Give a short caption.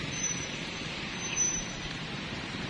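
Steady road traffic noise with occasional sharp clicks and knocks and a few brief high chirps.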